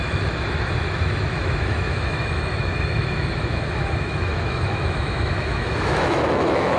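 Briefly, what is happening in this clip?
Military jet engines running on the ground, a thin turbine whine over a rushing noise that grows steadily louder.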